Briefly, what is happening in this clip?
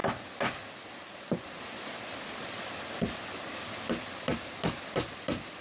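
Hammer driving nails into old wooden planks.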